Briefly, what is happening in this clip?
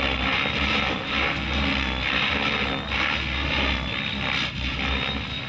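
Electric RC helicopter (Mikado Logo) in flight.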